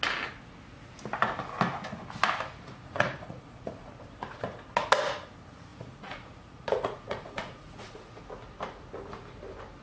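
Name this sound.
mandoline slicer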